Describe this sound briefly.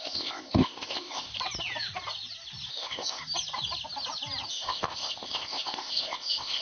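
Free-range chickens clucking, over constant short, high, falling chirps.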